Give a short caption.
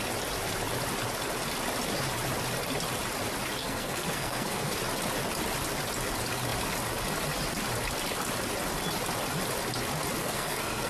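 Waterfall splashing down rock ledges into a pool, a steady rush of falling water.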